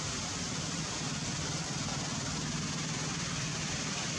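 Steady rushing background noise with a low hum underneath.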